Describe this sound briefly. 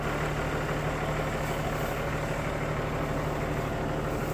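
The Cummins ISX inline-six diesel of an International 9900i tractor, idling steadily.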